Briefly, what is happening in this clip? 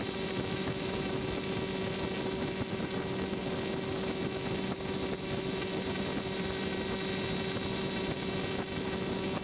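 Model airplane's motor and propeller, heard close from the onboard camera.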